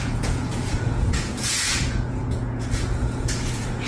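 Steady low hum of a small air-conditioning unit running in a small room, with a few light knocks and a brief rushing noise about halfway through.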